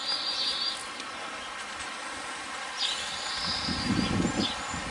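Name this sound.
chirping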